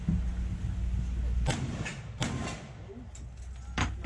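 Two rifle shots fired at steel targets, about three-quarters of a second apart, the second the loudest. A smaller sharp knock follows near the end.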